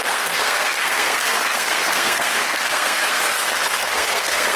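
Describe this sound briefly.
Concert audience applauding steadily after a piano duet ends.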